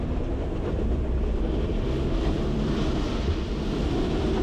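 Engine and tyre noise inside the cabin of a Toyota four-wheel drive running in four-wheel drive on beach sand: a steady low rumble with a hiss that swells in the middle and eases near the end.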